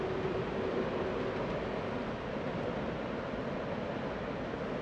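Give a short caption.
Canadian Pacific coal train rolling past with a steady rumble of wheels on rail.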